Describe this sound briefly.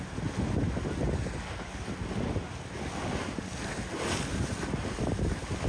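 Wind buffeting the microphone on a moving boat, with water rushing and slapping on choppy waves beneath it; the gusts rise and fall unevenly.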